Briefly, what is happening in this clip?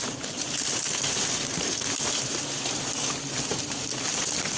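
Irregular rustling and crackling handling noise from a phone held with a finger over it, rubbing near the microphone.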